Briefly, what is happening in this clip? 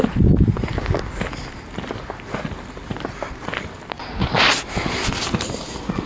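Outdoor ambience recorded on the move. Scattered soft knocks run through it.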